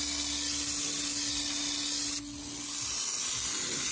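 A steady, high-pitched hiss that drops away sharply about two and a half seconds in, then builds back up, over a faint low hum that stops about a second later.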